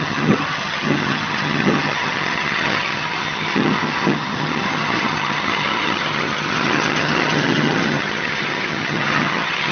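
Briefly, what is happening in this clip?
ChME3 diesel-electric shunting locomotive approaching slowly with wagons: a steady low engine hum under irregular knocks and clanks from the wheels and couplings on the old track.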